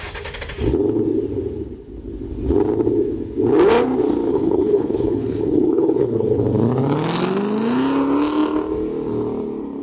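Car engine revving, with three sharp hits about a half, two and a half and three and a half seconds in. Past the middle the revs drop, then climb steadily before easing off near the end.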